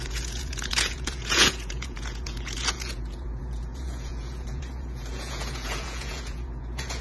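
A trading card sliding into a rigid plastic top loader, a scraping rustle with its loudest swish a little under one and a half seconds in, followed by softer rustling as a stack of cards is handled.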